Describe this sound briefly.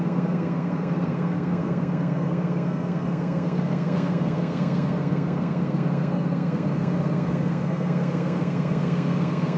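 British Airways Boeing 787-8's Rolls-Royce Trent 1000 engines running at taxi power as the airliner rolls along the taxiway, a steady hum and rush.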